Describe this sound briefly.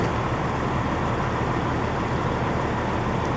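Fire engine's engine running steadily with its pump engaged, feeding the charged hose lines at the pump panel, a steady tone sounding over the low hum.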